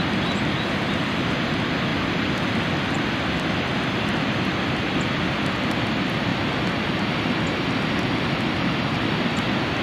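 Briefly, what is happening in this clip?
Steady, unbroken rushing roar of a large waterfall across the lake flats.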